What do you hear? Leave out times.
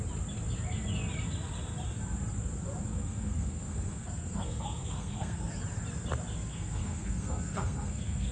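Outdoor evening ambience: birds chirping and calling again and again over a low, steady rumble.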